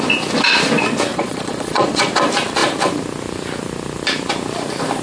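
Hand-cleaning a cast-iron lathe bed: scrubbing and scraping with a rag and small tool, with a sharp clink about half a second in and a run of lighter taps and scrapes in the middle.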